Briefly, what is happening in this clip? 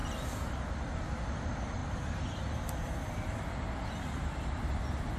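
Outdoor ambience: a steady low rumble of distant road traffic.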